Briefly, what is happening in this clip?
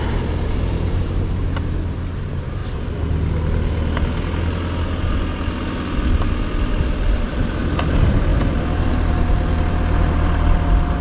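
A motor vehicle engine running steadily while moving slowly, a low hum throughout.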